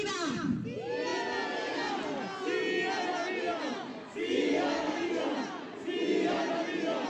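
Crowd of demonstrators shouting together in several loud surges, with short dips between them.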